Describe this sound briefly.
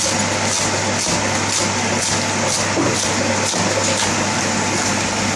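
A large kitchen knife chopping fresh spinach on a wooden cutting board.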